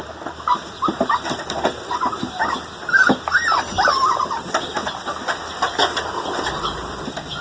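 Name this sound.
puppy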